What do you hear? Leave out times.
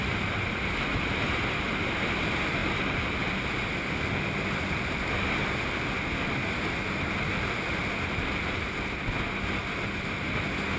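Motorboat under way on a lake: a steady engine drone mixed with water rushing along the hull, with wind buffeting the microphone.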